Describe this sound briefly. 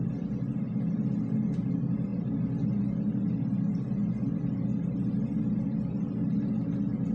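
Steady low rumble of background noise inside a drainpipe, picked up by a recorder lowered down the pipe and muffled under a cushion. No horn blast stands out.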